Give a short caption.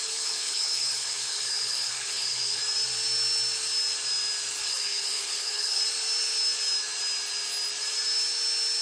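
Angle grinder slowed by a dimmer, grinding a knife blade forged from bearing steel: a steady motor whine that wavers slightly under pressure on the blade.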